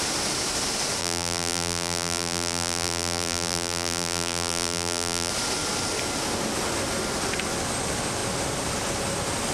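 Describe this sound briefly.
Steady engine and airflow noise inside the cabin of a small high-wing propeller plane flying a low descent toward landing.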